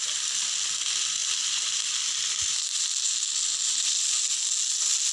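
Marinated chicken pieces sizzling on a hot ridged stovetop grill pan: a steady, even hiss.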